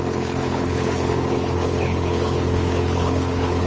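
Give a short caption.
Honda 2.3 hp single-cylinder four-stroke outboard motor running at a steady speed, driving a small boat along under way.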